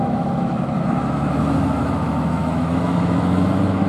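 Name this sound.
tractor engine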